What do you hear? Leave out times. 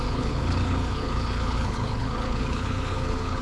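Honda XR150L dirt bike's single-cylinder engine running steadily as it pulls up a muddy slope.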